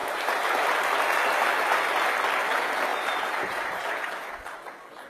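Audience applauding, steady for about four seconds, then fading out.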